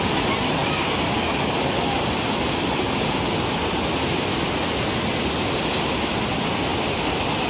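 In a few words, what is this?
waterfall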